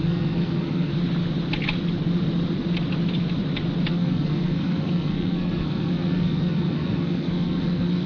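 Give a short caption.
Car engine running at speed, its hum rising slowly in pitch and loudness as the car keeps accelerating.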